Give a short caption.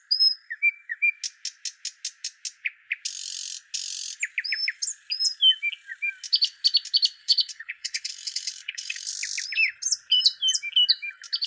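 Several songbirds chirping and trilling in a dense, continuous chorus of quick, high-pitched notes and rapid repeated trills, over a faint steady hiss, with no low sound at all.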